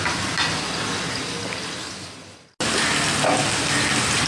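Sliced onions sizzling in mustard oil in a steel kadai, with a sharp knock about half a second in; the sizzle fades out, and after a short gap it returns as a wooden spoon stirs the browning onions, knocking once against the pan.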